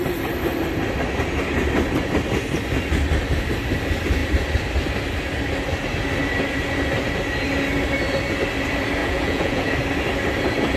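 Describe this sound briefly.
Railroad tank cars of a freight oil train rolling past, a steady rumble and clatter of steel wheels on the rails.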